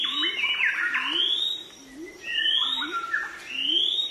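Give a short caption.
Several birds chirping and calling.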